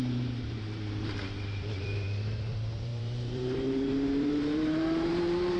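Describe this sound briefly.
Kawasaki Z750 inline-four running through an aftermarket carbon exhaust with its dB killer removed, on the move.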